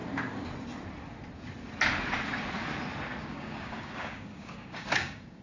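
Retractable garage door screen being pulled down, its rollers rumbling along the tracks, with two sharp knocks: one about one and a half seconds in and a louder one near the end.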